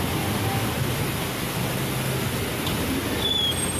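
Steady rushing background noise, with a sharp click and then a brief high squeak near the end as a glass lobby door is pushed open.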